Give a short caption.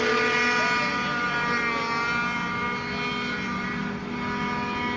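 Snowmobile engine running at high, steady revs.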